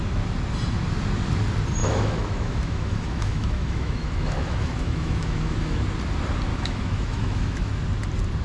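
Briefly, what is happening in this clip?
Steady low rumble of city traffic, with a few faint clicks of a cat chewing wet food.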